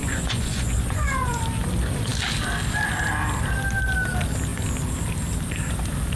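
A rooster crows once, a long drawn-out call held steady near the middle. Small clicks come from cats eating rice off a plate.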